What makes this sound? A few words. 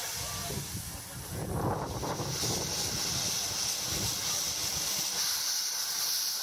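steam locomotive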